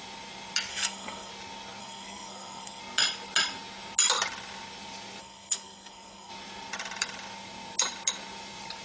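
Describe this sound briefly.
Glass verrines and a metal knife clinking and knocking against a metal serving tray.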